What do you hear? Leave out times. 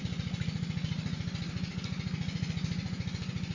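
A small engine running steadily at one speed, a fast, even chugging.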